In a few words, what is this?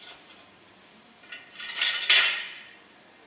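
metal scrape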